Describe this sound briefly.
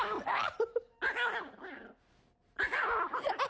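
A small Pomeranian barking and growling in short, loud bursts.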